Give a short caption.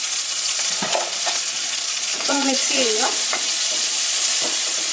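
Crushed shallots, garlic and dried red chillies with fresh curry leaves sizzling in hot coconut oil in a wok, stirred with a wooden spatula.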